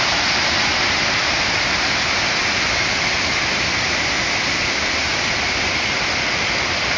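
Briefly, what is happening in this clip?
Whitewater rapids of a mountain river rushing steadily below, a constant, even roar of water.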